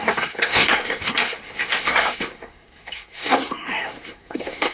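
A vinyl LP being handled and slid into its inner sleeve: soft, faint rustling and scraping of the sleeve against the disc, in a run of short rustles.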